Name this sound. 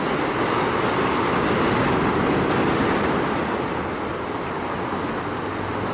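ocean waves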